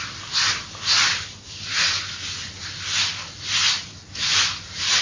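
Gloved hands kneading and mixing damp washing-powder mix (soda ash, white oil and sulfonic acid paste) in a plastic bowl: a soft rustling scrunch, repeated at a steady rhythm a little more than once a second.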